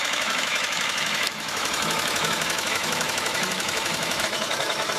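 Small air-cooled engine of a 1942 wartime generator set running steadily, firing in a rapid, even knock through its exhaust pipe, running well.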